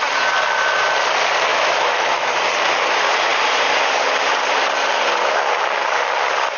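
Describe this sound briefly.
Helicopters flying low overhead: a steady, loud rotor and turbine roar.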